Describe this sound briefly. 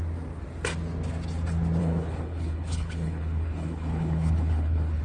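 DAF CF truck's Euro 5 diesel engine idling steadily, a low even hum, with a few short clicks as the coolant expansion tank cap is unscrewed.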